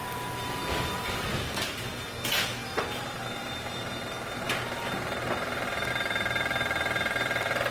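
Clothing being handled, with a few short rustles and knocks, over a steady mechanical hum. An engine-like machine noise grows louder in the last few seconds.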